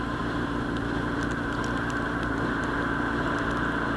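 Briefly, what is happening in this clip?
Sport motorcycle engines running steadily.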